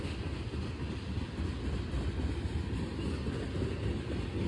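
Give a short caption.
CSX mixed freight train rolling past, its cars making a loud, steady rumble with rapid clickety-clack of wheels over the rail joints.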